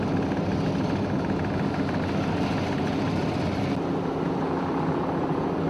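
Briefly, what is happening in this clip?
Asphalt paving machinery working: the diesel engines of a paver and a tipper truck run steadily.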